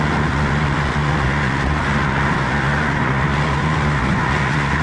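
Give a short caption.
Steady road noise inside a moving car on a wet road: tyre hiss and a low engine hum.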